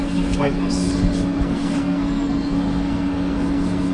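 A steady low machine hum, with faint voices in the background.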